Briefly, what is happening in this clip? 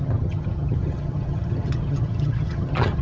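Steady low drone of the sportfishing boat's engine running, with scattered clicks and knocks from gear and work on deck.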